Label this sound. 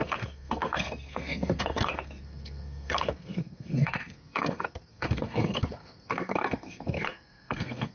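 knocking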